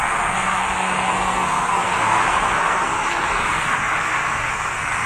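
Jet airliner engines, a steady loud rushing noise with a faint low hum underneath.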